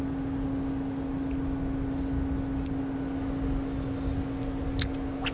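A steady low hum and rumble, with a few light clicks about two and a half and four and a half seconds in as a fishing reel is handled.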